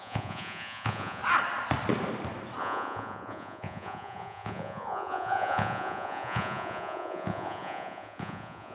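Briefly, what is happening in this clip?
Basketball bouncing on a concrete court: irregular dribbles and thuds throughout.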